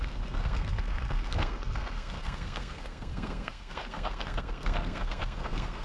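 Mountain bike riding over a rough trail: dense, irregular rattling and crunching from the tyres and bike over stones, with a heavy, steady rumble of wind on the camera microphone.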